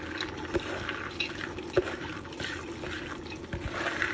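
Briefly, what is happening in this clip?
Soaked chana daal (split chickpeas) poured from a plastic bowl into a metal pressure cooker pot, the wet lentils and their water pattering and sliding in with many small clicks and a few sharper knocks.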